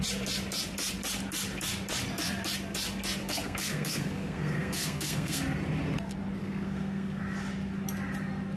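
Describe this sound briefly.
Straight razor scraping short hair off the nape.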